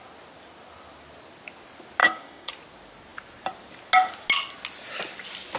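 Metal spoon clinking against a ceramic plate, several sharp clinks from about one and a half seconds in, the two loudest a little past the middle.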